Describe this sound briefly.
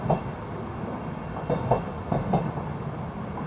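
Intercity passenger coaches rolling past, their wheels clattering over a rail joint.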